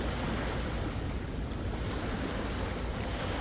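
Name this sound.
ocean waves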